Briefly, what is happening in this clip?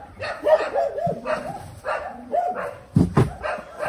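Dogs barking repeatedly in short yaps.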